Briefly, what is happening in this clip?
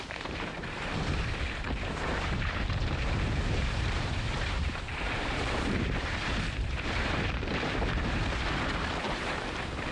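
Wind buffeting the microphone and skis scraping over packed snow on a fast downhill run: a loud, steady rush with a heavy rumble that dips briefly a few times.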